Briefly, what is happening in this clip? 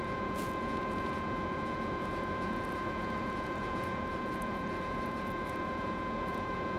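The cruise ferry Silja Symphony's engines and machinery running steadily as she manoeuvres away from the quay: a constant drone with a steady whine over it.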